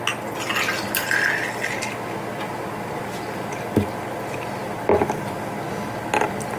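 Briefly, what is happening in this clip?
A few sharp clicks and knocks.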